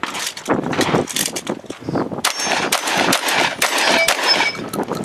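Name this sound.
gunshots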